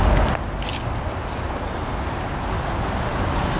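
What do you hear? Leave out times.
Krupp fireless steam locomotive moving slowly on yard track.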